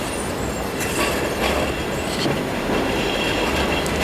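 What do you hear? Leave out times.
Trams and a city bus passing through a street crossing: continuous rolling traffic noise.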